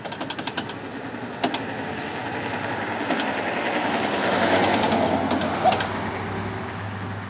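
Plastic selection buttons on a vending machine clicking as they are pressed over and over, in a quick run in the first second and then now and then. Under them a passing vehicle's noise swells to a peak about five seconds in and fades.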